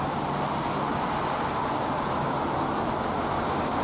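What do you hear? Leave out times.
Steady road traffic noise.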